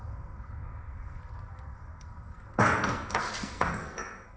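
Airsoft shots: a quick run of about five sharp cracks within a second and a half, with a high metallic ring hanging over them. A low rumble comes before them.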